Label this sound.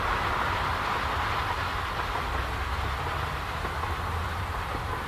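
steam train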